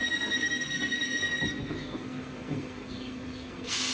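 Train door-closing warning: a steady high beeping tone from the doors of a Northern electric multiple unit, stopping a little under two seconds in as the doors shut, over the train's steady low hum. Near the end a loud hiss of air starts suddenly.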